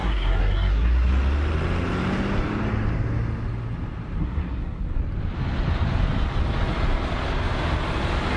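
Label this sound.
tractor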